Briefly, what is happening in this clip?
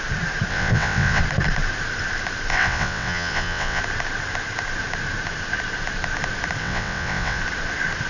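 Bicycle riding along a paved street, heard from a camera mounted on the bike: a steady hum from the rolling ride with knocks and rattles as it goes over bumps.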